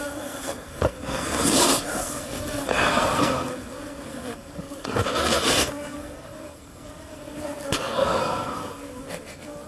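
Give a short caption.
Flies buzzing in a steady drone around a dead rhino. Several louder bursts of a man's sobbing breaths break through.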